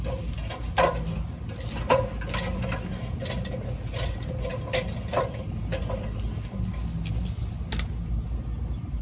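Light, irregular taps and clanks of feet and a spray gun knocking against the rungs of an aluminium extension ladder as a painter climbs it, roughly one knock a second.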